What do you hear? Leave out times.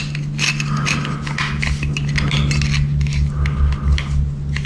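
Irregular light metallic clicks and scrapes of hand-tool work as a rivnut is fitted with a hand setting tool, over a steady low hum.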